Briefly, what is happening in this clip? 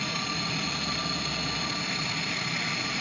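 Gas brazing torch burning with a steady hiss while it heats a copper tube joint at a refrigerator compressor.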